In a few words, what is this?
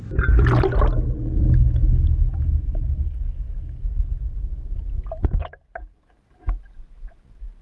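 water splash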